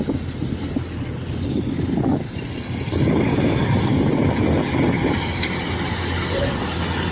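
Kubota rice combine harvesters running at work: a steady diesel engine hum under the dense clatter of cutting and threshing, growing louder about two and a half seconds in.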